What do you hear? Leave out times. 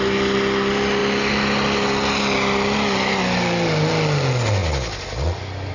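Dodge Ram pickup's Cummins inline-six diesel running at full throttle under load as it pulls the sled, a steady drone.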